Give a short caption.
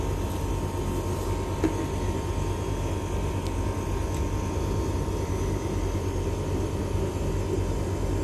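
Steady mechanical hum with a hiss, like a running fan or motor, with a couple of faint clicks.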